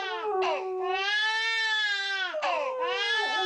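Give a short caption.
A three-month-old baby crying in short, repeated cries.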